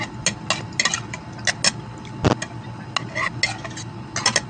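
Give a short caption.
Metal spoon tapping and scraping on a dish while someone eats: irregular light clicks.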